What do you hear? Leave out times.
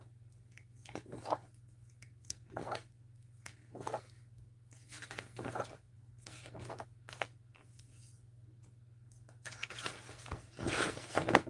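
Pages of a large, glossy encyclopedia being turned one after another.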